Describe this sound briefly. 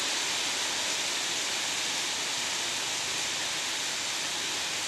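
Rain falling steadily: an even, unbroken rushing.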